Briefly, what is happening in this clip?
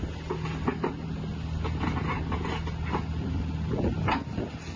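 Small mini excavator diesel engine running under hydraulic load as the arm hooks onto and lifts a tilting bucket.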